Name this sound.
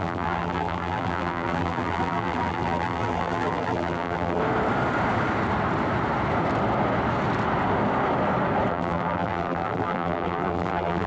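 jet airliner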